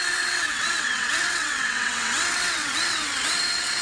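Drill spinning a rubber eraser wheel against a plastic car bumper, rubbing off old vinyl decal residue. The drill's motor whine holds steady, then sags in pitch and recovers several times, with one longer dip near the middle, over a steady rubbing hiss.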